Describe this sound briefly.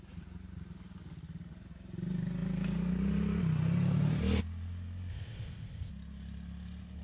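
Suzuki DR200's air-cooled single-cylinder four-stroke engine running, heard across several cut-together riding clips. After a brief near-quiet moment it comes in loud and revving.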